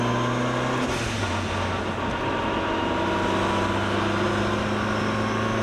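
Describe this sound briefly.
Turbocharged 2015 Honda Civic Si's 2.4-litre four-cylinder engine heard from inside the cabin, pulling up through the revs under light throttle.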